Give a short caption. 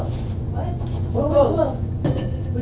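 Indistinct conversation of people talking off-microphone in a room, over a steady low hum.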